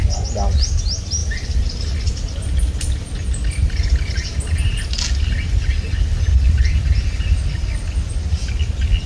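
Small birds chirping again and again, with quick high chirps scattered throughout, over a steady low rumble. A single sharp click comes about five seconds in.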